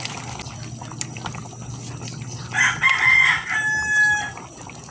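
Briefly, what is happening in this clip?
Thick mung bean soup stirred with a ladle in a stainless steel pot: the ladle scrapes and knocks against the pot through the thick liquid.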